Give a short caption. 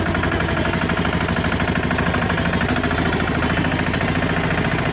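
Single-cylinder diesel engine of a 12 hp two-wheel 'pat pat' tractor running steadily while driving, its exhaust a rapid, even put-put.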